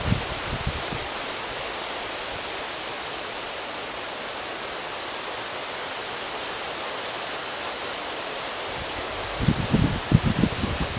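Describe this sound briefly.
Wind gusting on the microphone: irregular low buffeting in bursts over a steady outdoor hiss.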